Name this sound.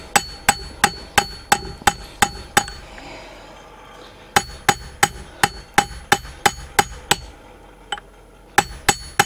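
forge blower, hammer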